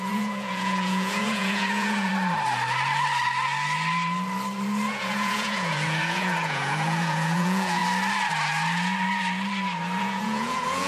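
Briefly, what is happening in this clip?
R32 Nissan Skyline with an RB30DET turbocharged straight-six doing donuts, its rear tyres screeching steadily as they spin.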